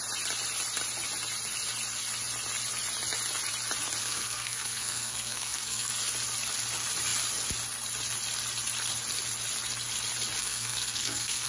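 Chopped onion, tomato and curry leaves sizzling steadily in hot sesame oil in a nonstick frying pan, with an occasional faint pop.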